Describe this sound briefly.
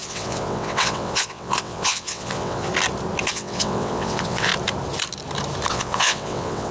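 Knife blade scraping the inside of a turtle shell in quick, irregular strokes.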